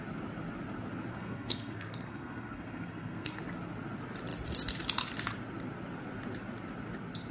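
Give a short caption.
Eggs cracked into a glass bowl with a few sharp taps.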